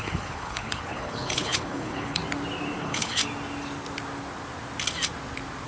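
iPhone camera shutter sound, fired by a Bluetooth remote: a quick double click, three times, about a second and a half to two seconds apart.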